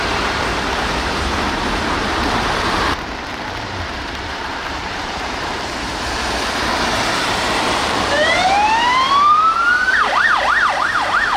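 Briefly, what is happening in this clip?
UK police car sirens.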